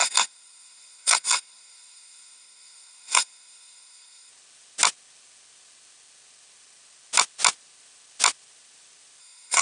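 Computer mouse button clicks, about ten of them at irregular intervals, some in quick pairs, over near silence.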